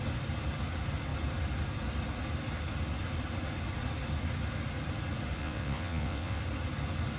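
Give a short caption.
A steady low mechanical hum, with a few sharp clicks and knocks from a plastic rice paddle and the lid against a Staub cast-iron pot as cooked rice is turned over.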